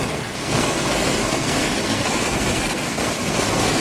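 Loud, steady roar of a multi-vortex tornado and its strong inflow wind, a continuous rushing rumble with no break.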